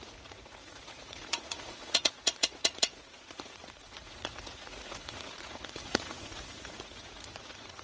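Curry sizzling gently in a pan on a wood-burning firebox-style stove, with a quick run of sharp taps about one and a half seconds in.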